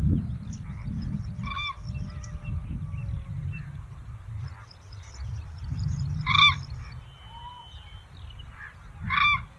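A large bird gives three short, loud, pitched calls, about one and a half, six and nine seconds in. A low rumble runs underneath, with faint high chirping.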